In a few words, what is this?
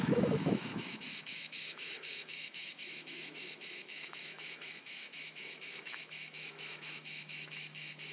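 insect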